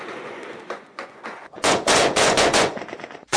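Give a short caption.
Automatic gunfire in a firefight, very loud: scattered single shots.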